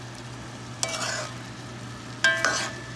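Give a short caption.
Seasoned chicken frying and sizzling in browned sugar and oil in a pot, stirred with a metal spoon: the browning stage of Trinidad stew chicken.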